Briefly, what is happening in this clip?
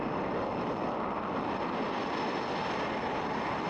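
EA-18G Growler's twin turbofan jet engines running at low taxi power: a steady rush of jet noise with a thin, high, constant whine over it.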